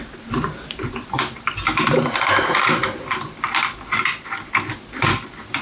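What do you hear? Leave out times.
A screwdriver working the mounting screws of a Zalman CPU cooler off a motherboard: many irregular small metal clicks and taps.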